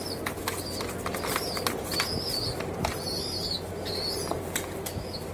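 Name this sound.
pigeon wings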